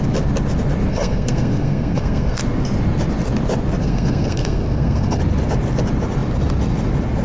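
Soft rustling and scattered light ticks of paper case files being handled, over a low steady hum.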